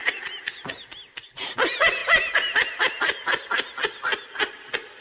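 High-pitched laughter: a rapid run of short "ha" notes, each rising and falling in pitch, about four a second. It grows louder after a brief dip about one and a half seconds in.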